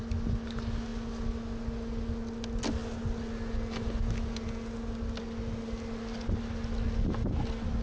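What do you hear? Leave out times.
Honeybees of a strong colony humming steadily over the opened hive, with gusts of wind rumbling on the microphone several times.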